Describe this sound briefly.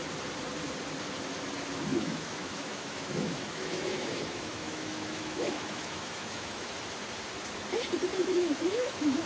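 Television broadcast audio played through a loudspeaker, faint and muffled under a steady hiss.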